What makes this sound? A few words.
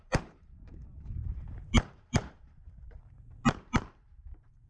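pistol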